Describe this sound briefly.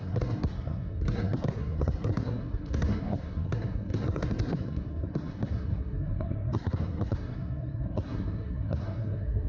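Aerial fireworks: shells launching and bursting in rapid, overlapping bangs with crackle between them.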